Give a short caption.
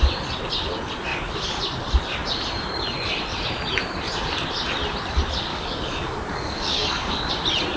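Wild birds chirping and calling, many short high chirps and trills one after another, over steady outdoor background noise.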